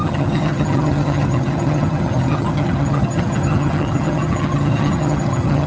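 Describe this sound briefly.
Small Caterpillar crawler tractor's engine running steadily as the machine drives slowly along on its tracks.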